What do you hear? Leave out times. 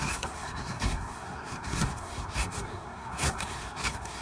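Knife blade shaving thin curls off a wooden stick to make a feather stick.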